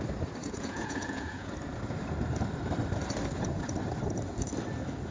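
A vehicle on the move: a steady low rumble with scattered clicks and rattles.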